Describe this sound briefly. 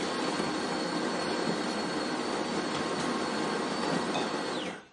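Automatic bean-to-cup coffee machine running its built-in grinder.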